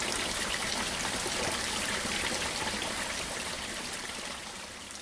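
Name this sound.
water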